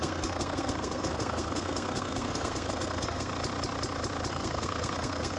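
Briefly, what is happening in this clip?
2017 Husqvarna TE300's two-stroke single-cylinder engine idling steadily at a standstill.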